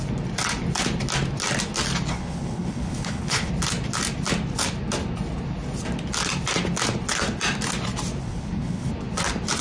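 A tarot deck being shuffled by hand: quick papery clicks and flicks of the cards in several spells, with short pauses between.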